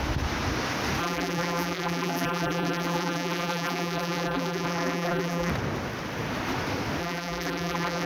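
Steady rush of surf breaking on the shore, swelling slightly in the middle.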